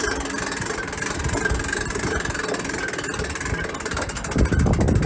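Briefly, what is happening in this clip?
Winch pulling a rusty car up onto a car trailer, running steadily with a vehicle engine idling underneath.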